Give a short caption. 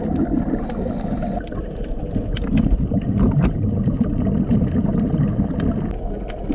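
Underwater rumble and gurgling of water against a diving camera, with three short hissing bursts spread through it, typical of a scuba diver's regulator breathing.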